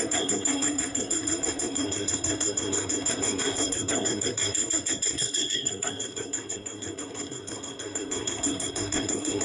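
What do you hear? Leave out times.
Small benchtop metal lathe running: a steady motor and gear whine with a fast, even ticking.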